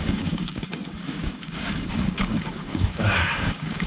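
Irregular small knocks and clinks of climbing gear (crampons, rope and pack) being handled and dragged over packed snow, with rustling of clothing and snow, and a louder rustle about three seconds in.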